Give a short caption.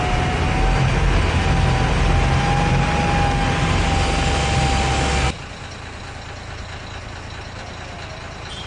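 An engine running steadily with a low hum.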